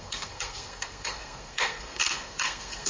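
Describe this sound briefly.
A spinning bicycle wheel's brake disc rubbing against the pads of its disc brake caliper, giving irregular light metallic ticks and a few short scrapes. Tool clicks come from the caliper as the pads are adjusted. The rubbing is the sign of a pad set too close to the disc, which the mechanic is backing off.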